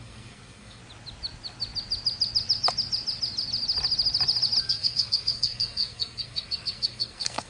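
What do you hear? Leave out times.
Wood duck ducklings peeping.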